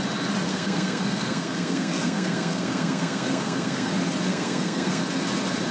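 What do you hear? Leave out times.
Wolverine flaking mills running, with their counter-rotating chrome rollers and vibratory feeder trays for cornflakes, making a loud, steady machine noise with a few faint, constant whines over it.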